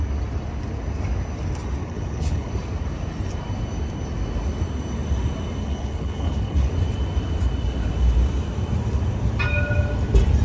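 CAF Urbos 3 light rail tram rolling slowly past on street track, a steady low rumble with a faint high whine. A short ringing tone sounds about nine seconds in.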